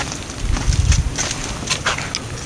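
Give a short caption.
Garden rake working damp soil.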